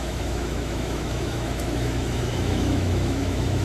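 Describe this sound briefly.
Steady low background rumble.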